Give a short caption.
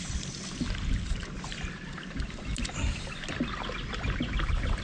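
Water lapping against the hull of a small fishing boat, a steady low rumble with scattered light knocks and clicks.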